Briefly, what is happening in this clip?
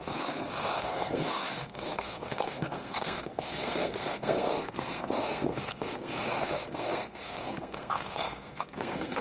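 Hands rubbing and smoothing glued-down paper flat on a ring binder's cover.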